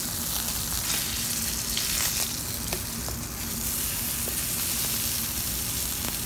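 NY strip steak sizzling in hot canola oil in a skillet, a steady sizzle with scattered pops, as its edges and fat cap are seared to render the fat.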